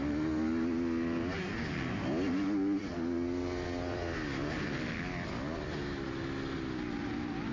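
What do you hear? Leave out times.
KTM 250 SX-F four-stroke single-cylinder motocross engine at race pace, its revs climbing, holding and falling back several times as the throttle is opened and closed.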